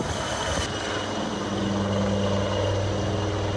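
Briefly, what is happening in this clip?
Helicopter flying away overhead: a steady rotor and engine drone with a low hum.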